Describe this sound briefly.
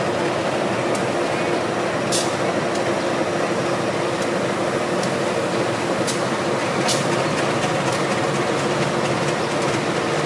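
GE diesel-electric locomotives running in a station yard, a steady engine drone, with a few sharp metallic clicks during shunting.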